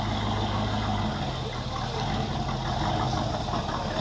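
A car engine idling: a steady low hum that shifts slightly in pitch about a second in.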